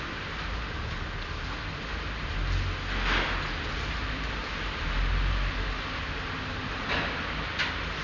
ratingen, kirchgasse, city parkhaus
fahrzeuge und lüftungsresonazen im city parkhaus, morgens
soundmap nrw
topographic field recordings and social ambiences